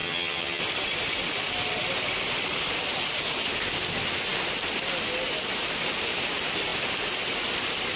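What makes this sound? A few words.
rain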